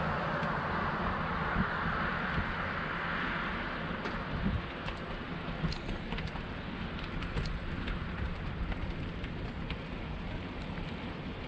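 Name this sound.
passing vehicle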